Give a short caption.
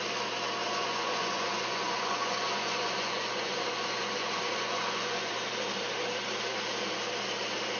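Grizzly horizontal metal-cutting band saw running steadily, its blade slowly cutting through a short piece of metal round stock, over a constant motor hum.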